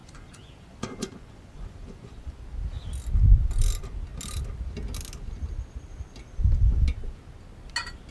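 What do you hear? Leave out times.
Hand tools working a mower blade bolt under a garden tractor's deck: scattered metallic clicks and a run of short ratcheting strokes, with a couple of dull low thumps.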